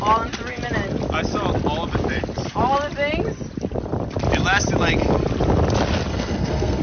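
Wind buffeting the microphone over the sea, a steady rumble, with a few short sliding vocal sounds in between.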